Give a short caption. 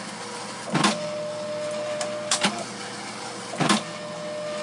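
Sanyo MPT-C10 printer printing a graphic line by line.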